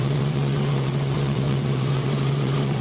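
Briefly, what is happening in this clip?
Robinson R44 helicopter in cruise heard from inside the cabin: a loud, steady drone of engine and rotors that holds unchanged throughout.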